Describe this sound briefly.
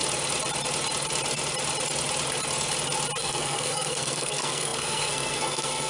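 Doll 320/5 toy vertical live-steam engine running steadily under steam, driving a small toy dredger by a belt: an even, fast mechanical running sound over a steady hiss.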